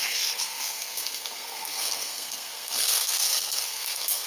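Forest ambience: a steady high hiss with scattered faint ticks, growing louder about three seconds in.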